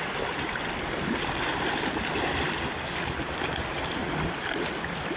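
Creek water rushing steadily, with a few faint ticks scattered through.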